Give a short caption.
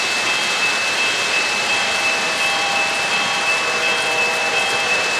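O-gauge model freight train rolling past close by, a steady rumble of wheels on three-rail track and motor, with a steady high whine.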